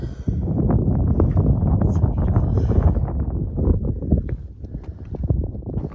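Phone handling noise: a low rumble with many small knocks as the phone is moved and turned around, with wind on the microphone. It is loudest in the middle and eases off towards the end.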